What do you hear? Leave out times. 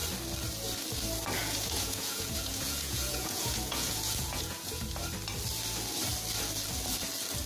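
Chopped onions and freshly added grated coconut frying in hot oil in a pan, sizzling steadily while a wooden spatula stirs them, with scattered light scrapes and taps against the pan.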